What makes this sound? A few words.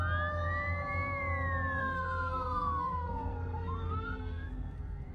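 fire truck siren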